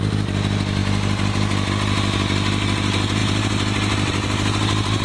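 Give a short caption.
Kawasaki Ninja ZX-6R inline-four motorcycle engine idling steadily.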